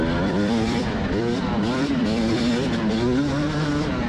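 TM Racing 250 motocross bike's engine, heard from on board. It revs up and down with the throttle for about two seconds, then holds steadier, slowly climbing revs.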